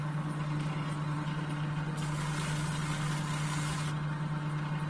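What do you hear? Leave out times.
A steady low hum, with two bursts of hissing.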